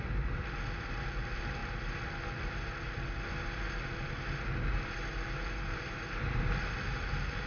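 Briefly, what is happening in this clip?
Peugeot Vivacity 50cc scooter running at steady cruising speed, its engine a faint steady whine under a heavy rumble of wind noise on the microphone. The scooter is derestricted through a modified variator and changed rollers.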